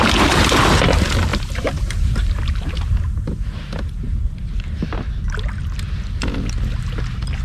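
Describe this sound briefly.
Water sloshing and splashing around a small inflatable fishing boat in several short bursts, over a steady low rumble.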